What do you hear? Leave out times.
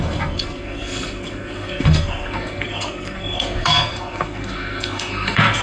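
Tableware clinking and scraping at a meal: ceramic bowls, chopsticks and a spoon knocking against dishes and a large aluminium rice pot.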